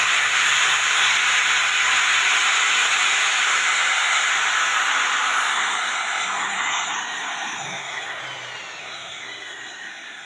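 Bosch corded electric drill running steadily at full speed with no cutouts, its cable's loose contact repaired, then released about halfway through and spinning down, its motor whine falling in pitch and fading.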